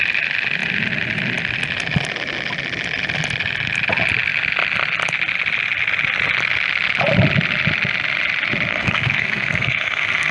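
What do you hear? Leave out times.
Dolphins recorded underwater through a phone in a plastic case: repeated short trains of rapid clicks over a steady hiss of sea noise, with a few dull knocks.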